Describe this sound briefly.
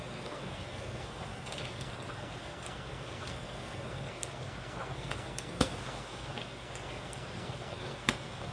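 Chicken, burger patties and hot dogs sizzling and crackling over charcoal on a kettle grill.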